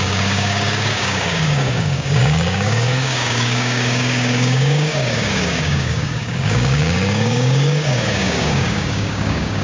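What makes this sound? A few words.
diesel engine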